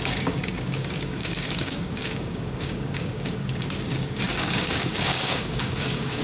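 Light clicks and crinkling of kitchen items and packaging being handled on a counter, with a longer rustle around five seconds in, over a low steady hum.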